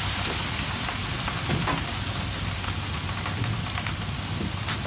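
Salmon fillet, skin side down, sizzling on a grill grate directly over hot charcoal: a steady hiss with scattered small pops and crackles.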